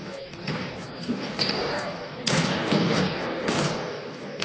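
A basketball bouncing on the court, several sharp thuds at an uneven pace, with voices in the background.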